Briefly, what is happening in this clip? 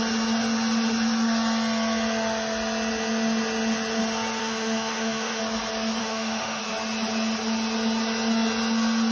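Electric orbital detail sander running steadily with 60-grit paper, its pad pressed against the cut edge of a rubber pool table cushion to sand it back to the line.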